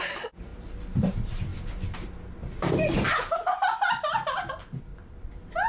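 A girl laughing and squealing in wavering bursts, with a dull thump about a second in.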